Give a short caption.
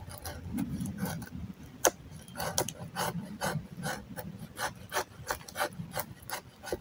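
A knife blade carving shavings off a stick of resinous fatwood.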